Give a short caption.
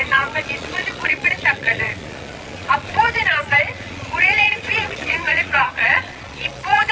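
A woman's voice amplified through a handheld megaphone, speaking in phrases with short pauses, over a steady low engine rumble.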